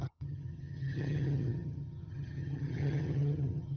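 Classic muscle car V8 running with a choppy, rhythmic idle and a couple of brief revs that rise and fall. A sudden short dropout comes about a third of a second in.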